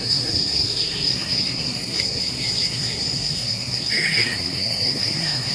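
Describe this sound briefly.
Insects chirring in a steady, high, finely pulsing trill.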